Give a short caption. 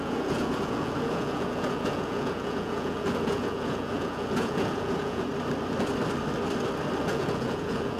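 Engine of rail vehicle WCRG 335 running steadily as it rolls along the track.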